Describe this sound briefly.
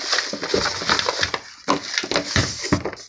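Paper and plastic packing material crinkling and rustling as a hand rummages in a cardboard box and pulls out a wrapped item.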